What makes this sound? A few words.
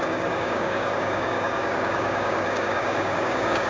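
truck engine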